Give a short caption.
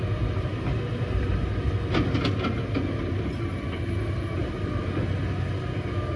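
Hydraulic excavators digging dirt: diesel engines running steadily with a low rumble and a steady high whine over it, and a few metal clanks.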